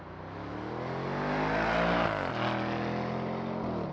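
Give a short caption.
Audi S8 Plus's twin-turbo V8 car at high speed: a steady, loud drone of engine, wind and tyres.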